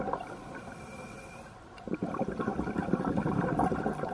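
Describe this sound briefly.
Scuba diver breathing through a regulator.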